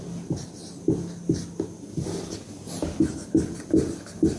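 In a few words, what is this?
marker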